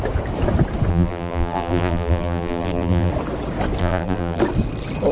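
Wind buffeting the microphone with a steady low rumble. About four and a half seconds in, a Daiwa Caldia spinning reel starts being cranked, a fine high whirr as the line is wound in.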